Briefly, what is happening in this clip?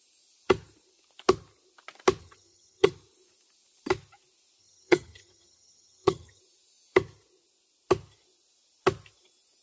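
Wood being chopped.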